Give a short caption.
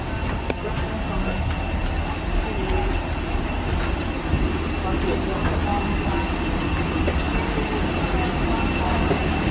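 Steady hum and high whine of a parked airliner and its jet bridge, heard while walking down the bridge.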